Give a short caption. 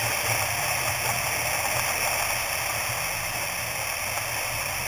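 Triumph motorcycle's three-cylinder engine pulling on the open road, with wind rushing over the camera microphone.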